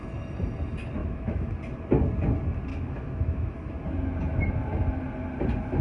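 Izukyu 3000 series electric train heard from inside the car as it pulls into a station and comes to a stop: a steady low rumble with a few knocks early on. A steady low hum sets in about three and a half seconds in.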